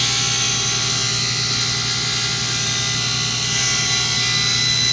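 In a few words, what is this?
table saw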